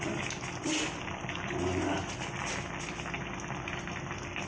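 Fish broth simmering in a wok, a faint steady bubbling, with one short sharp sound about a second in.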